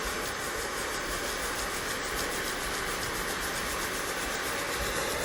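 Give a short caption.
Steady hiss of a spinning hero's engine jetting steam from its arms while a propane torch flame heats its water-filled sphere.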